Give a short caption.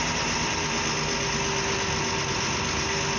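MAN D0826 LOH inline-six diesel of a MAN Lion's Classic city bus idling steadily, heard from inside the passenger cabin; noisy.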